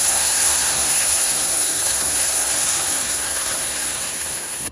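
Hot water poured into a pot of rice browned in olive oil with onion and garlic, hissing and sizzling steadily as it hits the hot pan. The hiss stops shortly before the end.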